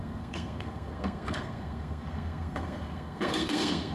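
Hands handling a mini MIG welder and its torch: a few light clicks, then a louder clatter of knocks about three and a half seconds in.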